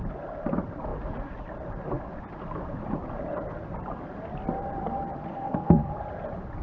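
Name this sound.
canoe paddling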